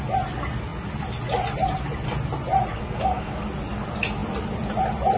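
Almond milk glugging as it is poured from a carton into a glass: a string of short, faint gulping blips at uneven intervals, with one small click about four seconds in.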